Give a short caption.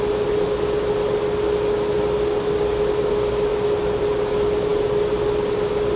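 Steady hum: one unchanging mid-pitched tone held over a constant hiss, with no other sounds on top.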